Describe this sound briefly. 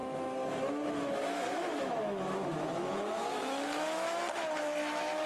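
Two sport motorcycles launching on a drag strip.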